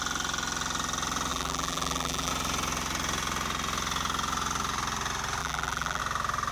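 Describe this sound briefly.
VST 95DI Ignito power weeder's single-cylinder diesel engine running steadily with a fast, even clatter, under load while its rotary tines till the soil.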